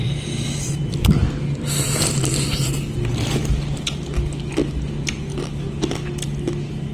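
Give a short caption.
A person chewing and biting into steamed giant freshwater prawn meat close to the microphone.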